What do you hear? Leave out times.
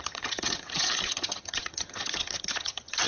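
Wrapper of a 2019 Bowman baseball card pack crinkling and tearing as it is pulled open by hand.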